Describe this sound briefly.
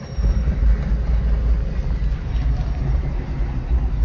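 Low, steady rumble of a car in motion heard from inside the cabin.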